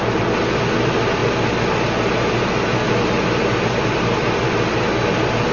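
Steady, even background hiss with a low hum, unchanging, of the kind a running fan or air-conditioning unit makes in a small room; no other sound stands out.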